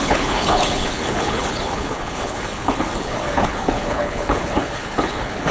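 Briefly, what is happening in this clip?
BR Standard Class 4MT 2-6-4 tank locomotive passing close by.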